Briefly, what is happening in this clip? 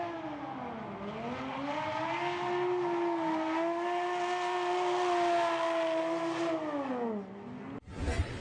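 Supercharged BMW drift car engines held at high revs while drifting, with spinning tyres. The pitch drops and climbs back several times as the throttle is lifted and reapplied.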